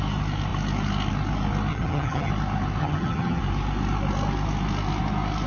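A rice combine harvester's diesel engine running steadily as it harvests, a low even drone.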